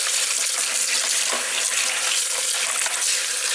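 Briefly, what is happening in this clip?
Kitchen tap running steadily into a plastic bowl of raw shrimp in a stainless steel sink, splashing as hands rub the shrimp clean under the stream.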